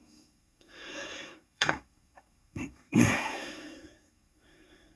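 A man breathing audibly twice, once about a second in and again, louder, just after three seconds, with a couple of short knocks in between from small plastic model parts being handled.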